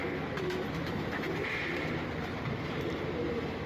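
Domestic pigeons cooing softly in the background.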